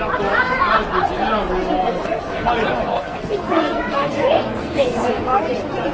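Several people's voices chattering and calling over one another, with no single voice or word standing out.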